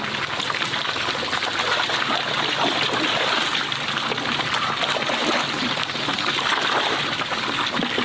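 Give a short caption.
Muddy pond water splashing and churning as someone works in the shallows.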